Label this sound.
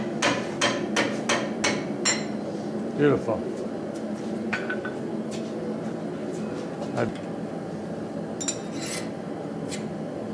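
power hammer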